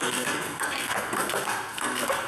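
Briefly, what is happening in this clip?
Table tennis rally: the plastic ball clicking off rubber-faced bats and bouncing on the table, a fast run of sharp clicks with hardly a break.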